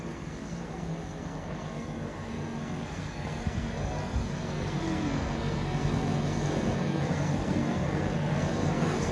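Small twin-engine propeller plane taking off at full power, the engine and propeller noise growing steadily louder through its takeoff roll and lift-off.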